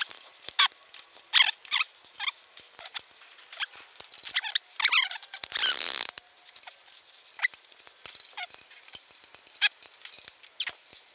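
Ratchet on the hand winch of a 30-ton hydraulic workshop press clicking as the winch is cranked: a run of sharp, irregular metal clicks, with a short noisy rush about five and a half seconds in.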